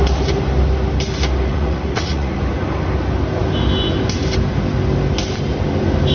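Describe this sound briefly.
Electric arc welding on a steel exhaust pipe: the arc crackling and spitting in irregular short snaps over a steady low hum.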